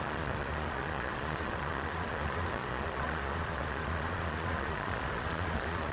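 Small screw-on gas canister camping stove lit with a sharp click of its igniter right at the start, then its burner hissing steadily under the pot while a wooden spoon stirs.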